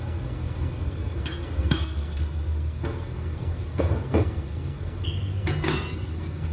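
Crockery and metal cutlery clinking as they are handled and set on a serving tray: several separate clinks, a couple of them ringing briefly.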